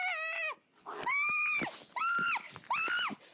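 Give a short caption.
A child shrieking in a very high voice.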